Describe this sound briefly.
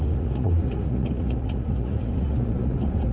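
Car engine and drive noise heard from inside the cabin as the car moves off and drives along.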